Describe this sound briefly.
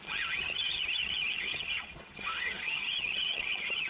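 Spinning reel (Shimano Nasci 4000) cranked in short spurts while a hooked schoolie striped bass is played in, its gear whine wavering up and down with each turn of the handle, with a few sharp clicks and knocks between spurts.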